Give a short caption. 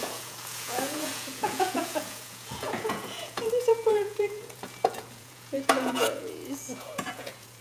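Carrot omelette sizzling in oil in a frying pan while a metal spatula scrapes and clacks against the pan as the omelette is flipped and turned.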